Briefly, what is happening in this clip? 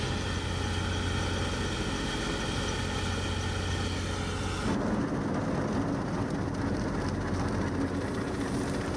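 Tractor-driven grain thresher running under load, a loud steady machine noise of drum, fan and engine.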